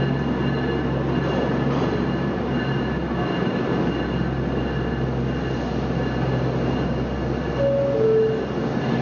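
Steady hum and rumble of subway trains in the station. About eight seconds in, a standing R160A-2 car sounds its two-note falling door chime, the signal that its doors are closing before it leaves.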